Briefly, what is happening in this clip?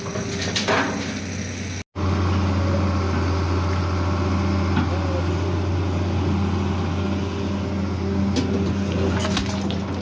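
Hitachi EX270LC crawler excavator's diesel engine running with a steady low hum.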